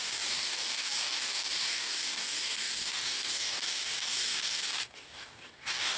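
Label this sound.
spray can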